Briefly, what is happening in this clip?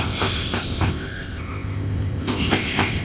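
A freight train's grain hopper cars rolling past at close range: a steady low rumble of wheels on rail, with many sharp clacks from the wheels crossing rail joints.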